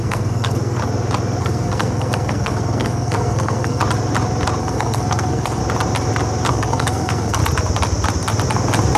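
Hooves of two Marwari horses clip-clopping on an asphalt road: a quick, uneven patter of strikes from the two animals moving together. A steady low hum runs underneath.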